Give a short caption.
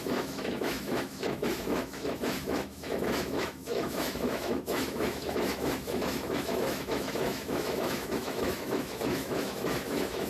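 Small hand-squeezed air pump inflating an Exped Megamat 10 LXW self-inflating sleeping pad through its intake valve. It makes rhythmic whooshes of air, one after another, stroke by stroke, as the pad firms up.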